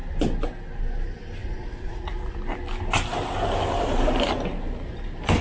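A wall light switch clicks about half a second in. Later a cabin door moves with a creak and its latch clicks shut near the end. A steady low hum of the ferry's engines runs underneath.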